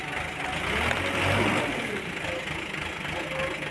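Engine of heavy plant machinery running at idle, a steady rumble that swells for a moment about a second in.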